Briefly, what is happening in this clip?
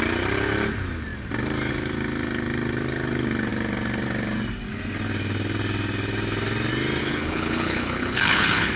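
Can-Am Outlander ATV's V-twin engine pulling along a muddy trail, revving up and easing off again and again, with clatter and scraping from the machine over rough ground.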